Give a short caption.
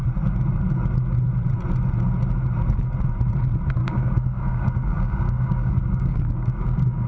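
Steady low wind rumble buffeting the microphone of a road bicycle moving at racing speed, around 19 to 27 mph, with tyre and road hum underneath.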